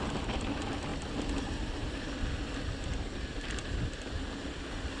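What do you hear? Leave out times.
Mountain bike rolling along a dry dirt singletrack: steady tyre noise on the dirt, with scattered small clicks and rattles from the bike and wind rumbling on the microphone.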